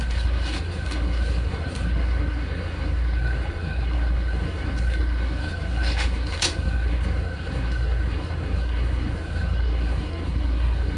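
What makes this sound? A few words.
machine hum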